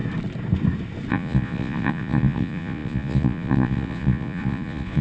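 Choppy water slapping against the hull of a small boat: irregular low thumps, several a second, some with a sharp knock on top, over a steady low wash.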